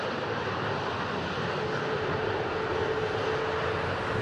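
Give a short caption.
Boeing 777's twin jet engines running at high power as the airliner begins its takeoff roll on a wet runway.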